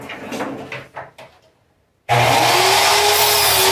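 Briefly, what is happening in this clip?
Clattering as pieces of wood are handled.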